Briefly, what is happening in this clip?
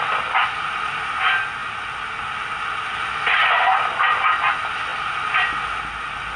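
Steam sound from a Wheeltappers DCC decoder in a model GWR pannier tank locomotive, standing still, played through small sugarcube speakers.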